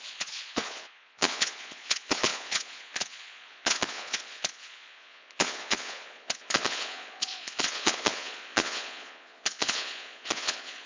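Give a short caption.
Suppressed rifles firing from several shooters at once.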